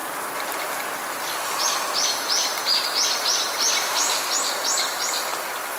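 A small bird sings a quick run of about a dozen repeated high chirps, roughly three a second, starting about one and a half seconds in and stopping near the end, over a steady hiss of outdoor ambience and running water.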